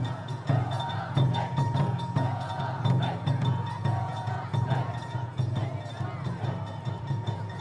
Japan, Fukuoka, Kitakyushu, Tobata Ward, Shinike, ヨイトサ広場 - Tobata Gion Oyamagasa Lantern Festival Opening
The start of the lantern festival is marked.
福岡県, 日本